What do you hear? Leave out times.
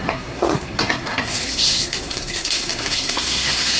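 Fried rice stir-frying in a hot wok over a gas burner: steady sizzling, with a metal ladle clanking and scraping against the wok.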